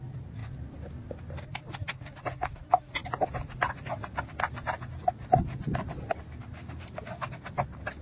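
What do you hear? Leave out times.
Wooden pestle pounding in a clay mortar, quick runs of knocks, with a metal spoon scraping and turning the ingredients of a green papaya salad (bok lhong). The knocking comes in two stretches with a quieter lull between them.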